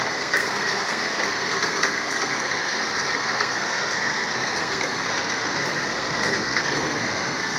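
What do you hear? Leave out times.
Steady, heavy rain falling on tree foliage, grass and a gravel driveway, with a few louder single drops tapping close by.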